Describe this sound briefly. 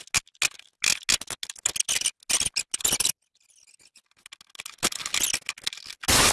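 Steel hammer striking a wood chisel, chopping waste out of a softwood block: many sharp knocks, sometimes single and sometimes in quick runs, with short pauses between.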